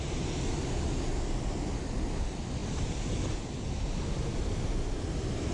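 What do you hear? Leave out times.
Wind buffeting the microphone over the steady rush of water pouring over a spillway.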